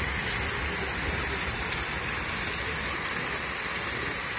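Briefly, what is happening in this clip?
Rain falling steadily, with scattered drops tapping on the window glass.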